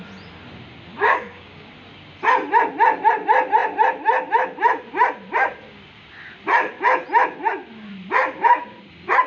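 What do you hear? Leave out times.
A black-and-tan shepherd-type dog barking in repeated volleys of several quick barks.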